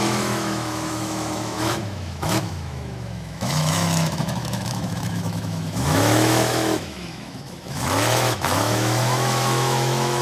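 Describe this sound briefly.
Monster truck engine revving hard and falling back again and again.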